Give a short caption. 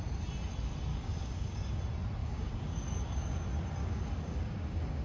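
Steady city traffic noise: a continuous low rumble of cars and buses passing on nearby streets.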